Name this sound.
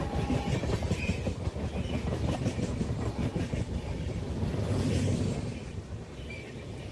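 train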